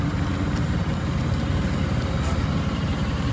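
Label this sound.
monkey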